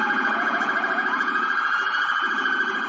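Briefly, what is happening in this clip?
Several police car sirens sounding at once.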